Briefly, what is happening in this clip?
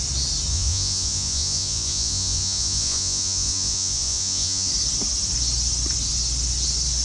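Steady, high-pitched chorus of singing insects.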